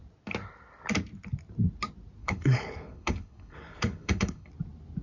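A dozen or more irregular, sharp clicks and taps from handling a front-loading washing machine's controls as it is switched off.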